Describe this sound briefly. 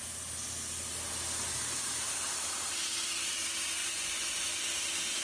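Tormach PCNC 770 CNC mill's spindle and end mill running steadily while cutting a curved profile in quarter-inch steel plate, with a steady hiss from the nozzle aimed at the cutter.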